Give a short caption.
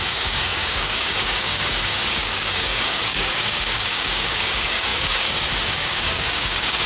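Chicken sizzling steadily in an oiled frying pan.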